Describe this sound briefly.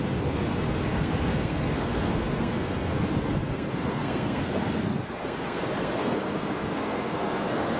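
Loud, steady rushing of a river cascade pouring over rocks, with wind buffeting the microphone.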